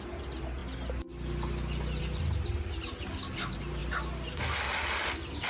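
Chicks or chickens peeping over and over in short falling chirps. From about four and a half seconds in, four loud rustling swishes as shelled lamtoro seeds are tossed on a woven bamboo winnowing tray.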